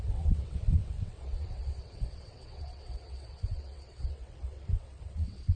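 Wind buffeting the microphone outdoors, an uneven series of low rumbling gusts that is strongest at the start and then comes and goes more faintly.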